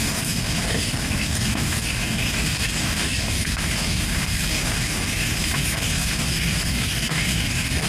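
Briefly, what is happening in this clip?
Close-up eating sounds of grilled meat being chewed: a steady crackly hiss with scattered sharp clicks and smacks.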